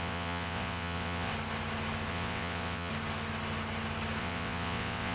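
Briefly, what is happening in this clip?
Perkins diesel generator set running at a steady speed, a constant low drone with no change in pitch or level.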